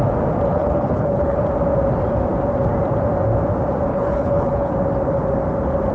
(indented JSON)
{
  "title": "Wind singing in a metal fence.",
  "date": "2011-11-25 16:46:00",
  "description": "Wind is one of the perpetual features of the huge open space that is currently Tempelhof Airport. Plans are currently being drawn up for its re-development in the near future",
  "latitude": "52.48",
  "longitude": "13.40",
  "altitude": "41",
  "timezone": "Europe/Berlin"
}